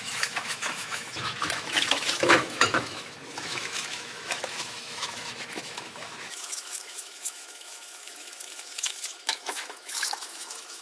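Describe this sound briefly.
Dishes being washed by hand in a stainless steel sink: water from the tap, rubber-gloved hands scrubbing bowls with a sponge with a squeaky-clean rubbing, and the knocks and clinks of dishes.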